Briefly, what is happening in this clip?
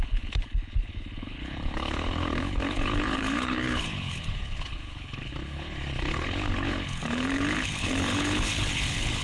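Enduro dirt bike engine revving hard, its pitch climbing and dropping again and again with the throttle and gear changes, heard close up from a camera on the bike. Short knocks and rattles from the bike bouncing over the rough dirt track run through it.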